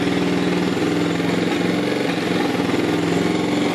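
Kawasaki Bayou 300 ATV's single-cylinder four-stroke engine running steadily just after starting, freshly rebuilt with new rings and a replaced valve.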